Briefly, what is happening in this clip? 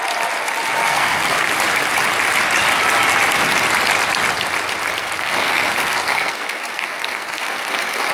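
Large theatre audience applauding steadily, a dense unbroken clapping.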